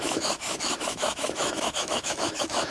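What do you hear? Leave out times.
Bow drill at work.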